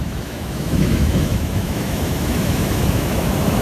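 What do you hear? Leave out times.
Ocean surf: a large wave crashes onto a sandy beach and its whitewater rushes up the shore.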